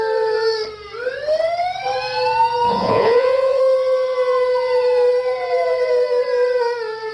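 A boxer dog howling in a long, siren-like wail together with a siren. The pitch dips about a second in, rises again, and sinks slowly near the end.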